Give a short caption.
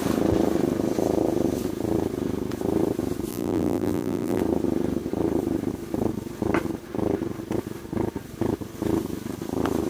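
Young tabby kitten purring, a faint steady purr, with a few faint clicks scattered through it.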